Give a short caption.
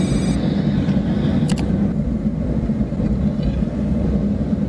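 Steady low roar of a gas-fired glassblowing furnace.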